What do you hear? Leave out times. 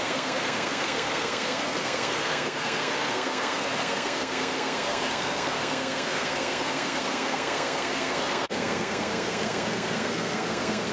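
Compact multipass rice mill running: a steady machine hum over an even noise of the working huller, whitener and blower.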